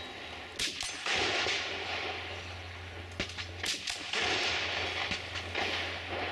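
Rifle shots fired in two quick groups, about half a second in and about three and a half seconds in, with a few weaker shots after. Each group trails off in a rolling echo.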